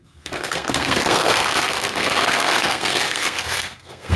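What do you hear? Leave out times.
Paper food wrappers being crumpled up by hand.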